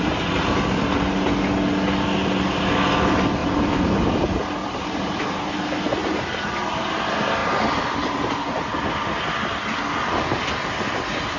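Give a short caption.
Class 55 Deltic diesel locomotive's two Napier Deltic engines working under power, heard from an open carriage window along with the carriages' wheels clicking over the rail joints.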